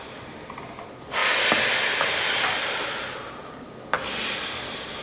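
A woman's faint breathing while exercising: a long exhale of about two seconds starting about a second in and fading away, then a sharp click and a shorter, weaker breath near the end.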